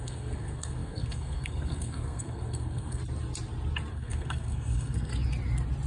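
A cat eating wet food from a plate: scattered faint chewing and licking clicks over a low background rumble.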